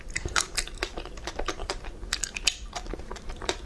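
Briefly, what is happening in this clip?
Chewing and biting of frozen ice bars coated in matcha powder, a dense run of sharp crunches and crackles.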